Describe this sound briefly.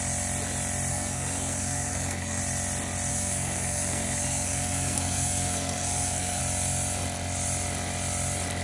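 Backpack brush cutter's engine running steadily at cutting speed, its line head swishing through tall grass over and over.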